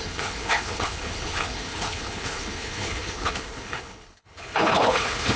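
Scattered light taps over a low outdoor background, then, after a brief dropout, a metal cooking pot being tipped while its contents are scraped and knocked out into a metal basin.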